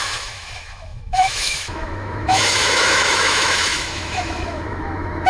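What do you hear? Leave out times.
Steam whistle on a home-built steam motorcycle blowing in several blasts, mostly a loud rushing hiss of steam.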